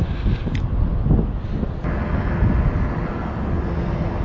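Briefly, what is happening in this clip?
Wind buffeting the microphone in uneven gusts of low rumble.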